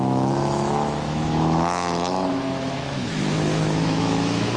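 Cars driving past one after another on wet pavement: engines running with the hiss of tyres through standing water. One engine note drops in pitch about three seconds in.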